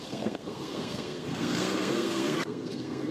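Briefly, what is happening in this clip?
Enduro dirt bike engine revving.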